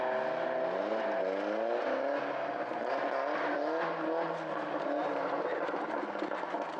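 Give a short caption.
Rally car engines revving, the pitch rising and falling again and again.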